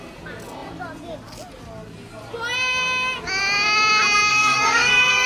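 A young child's high-pitched wailing cry starting about two and a half seconds in: a short note, then one long held note that wavers slightly in pitch. Before it, faint chatter of a busy room.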